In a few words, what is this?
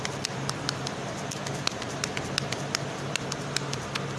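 hand patting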